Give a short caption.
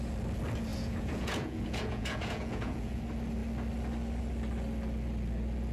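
Diesel engine of a crawler excavator running steadily with a deep hum.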